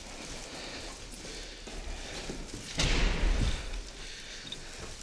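Rustling and handling noise, with one heavy, low thump about two and a half seconds in that dies away over nearly a second.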